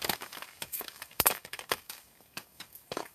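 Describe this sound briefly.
Raindrops tapping on a plastic tarp overhead: sparse, irregular sharp ticks.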